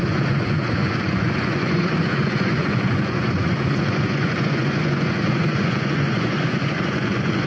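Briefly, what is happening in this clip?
Vintage motorcycle engines running.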